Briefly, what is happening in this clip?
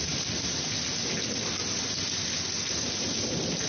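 Thunderstorm: steady rain throughout.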